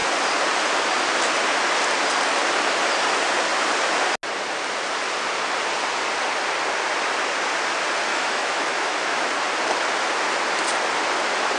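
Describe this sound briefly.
Mountain stream rushing in a rocky gorge: a steady, unbroken rush of water.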